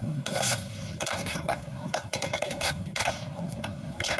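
Spoon scraping and clinking against a metal pot as onion and bell pepper are stirred while they sauté, in irregular strokes about every half second, over a steady low background rumble.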